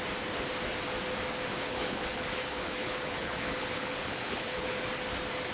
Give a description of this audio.
sound of the water mill below the cathedral, nowadays used as a small generator, (Sony PCM D50, DPA4060)